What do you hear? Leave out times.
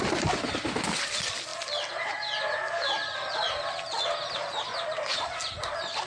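Backyard chickens clucking.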